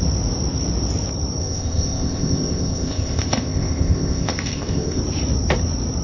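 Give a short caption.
Insects droning in the woods: one unbroken high-pitched buzz.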